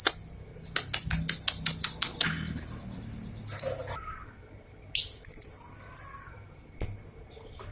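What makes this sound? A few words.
lovebird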